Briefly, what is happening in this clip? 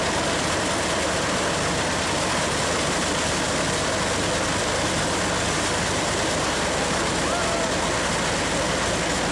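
Belt-driven threshing machine running steadily under load: an even, unbroken loud clatter and rush from its belts, pulleys, shakers and straw blower as wheat is fed through.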